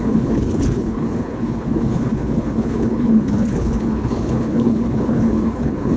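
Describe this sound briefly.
Steady in-cabin noise of a car being driven: a low hum of engine and tyres on the road, with a few faint clicks.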